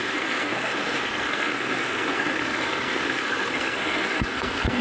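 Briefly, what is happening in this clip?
Motorized plastic toy gear set running: a small electric motor turning meshing plastic gears, a steady whirring clatter.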